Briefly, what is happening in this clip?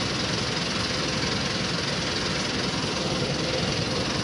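Outrigger fishing boat's engine running steadily, an even mechanical drone.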